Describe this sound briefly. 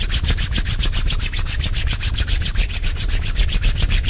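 Hands rubbing together right up against a Blue Yeti microphone.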